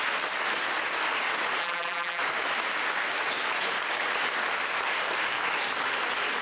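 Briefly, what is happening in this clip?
Audience applauding.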